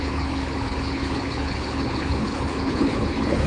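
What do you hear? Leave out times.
Diesel engine of a front-engined Mercedes-Benz OF-1721 coach running steadily, a low rumble with a steady hum.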